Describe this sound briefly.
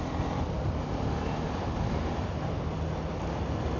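Motorcycle engine running steadily while riding along at cruising speed, with wind and road noise rushing over the handlebar microphone.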